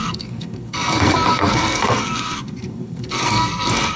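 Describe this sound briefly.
Blue Bird A10 micro servos whirring in many short, irregular bursts as they swing a model plane's control surface back and forth, with a few sharp clicks.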